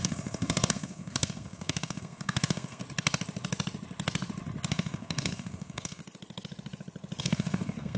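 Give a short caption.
Single-cylinder Briggs & Stratton 8 HP flathead engine on a mini bike being ridden, its note rising and falling in loudness as the bike comes up the road.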